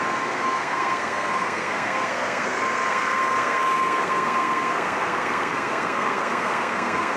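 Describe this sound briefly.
Rade Končar three-phase motor of an AC-DC motor-generator converter set running.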